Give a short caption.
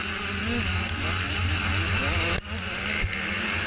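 Pack of 85cc two-stroke motocross bikes held at high revs on the starting line.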